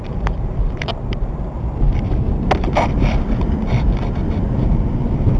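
Road and engine noise heard inside a moving car: a loud, steady low rumble, with a few light clicks and knocks scattered through it.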